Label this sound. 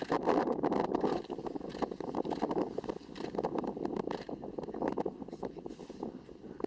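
voices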